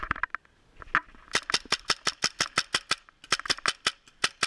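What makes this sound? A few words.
paintball marker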